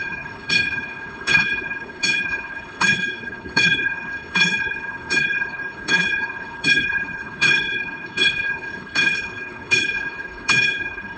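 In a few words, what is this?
crossing bell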